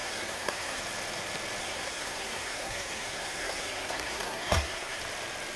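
Steady background hum and hiss of the recording room, with one short, dull knock about three-quarters of the way through.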